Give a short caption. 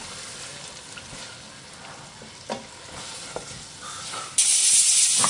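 Wooden spoon stirring thick masala gravy in a steel pressure cooker, with a faint sizzle.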